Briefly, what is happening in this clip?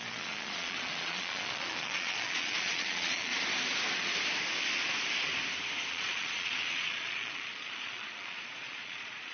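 Street traffic on wet asphalt.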